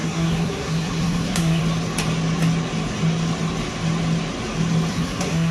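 Coffee roaster running with a steady fan whir and a low hum that cuts in and out. A few sharp pops come through every second or so: coffee beans cracking in first crack.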